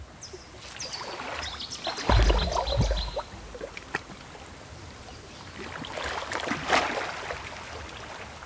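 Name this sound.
sea waves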